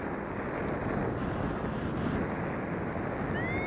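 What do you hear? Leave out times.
Steady wind rush over the microphone of a paraglider in flight, with a variometer beeping in spells of quick, even beeps, each spell opening with a short rising chirp. That is the vario's climb tone, the sign that the glider is in rising air.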